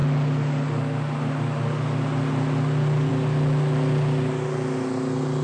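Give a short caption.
Il-114-300's twin TV7-117ST-01 turboprop engines running with a steady, low, multi-toned drone.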